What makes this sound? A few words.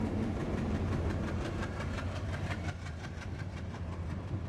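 diesel locomotive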